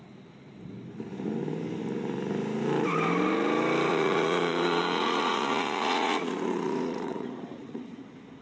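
A sports car's engine launching hard from a standing start and accelerating, its note climbing in pitch with a brief drop at a gear change about two and a half seconds in. The engine is loudest for the next few seconds, then falls off abruptly about six seconds in and fades away.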